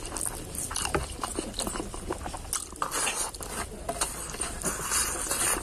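A person chewing food close to the microphone, with irregular wet mouth sounds and sharp clicks now and then.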